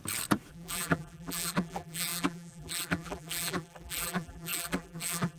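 Socket ratchet wrench being worked back and forth on a chainplate bolt, its pawl clicking in short bursts with each stroke, roughly twice a second.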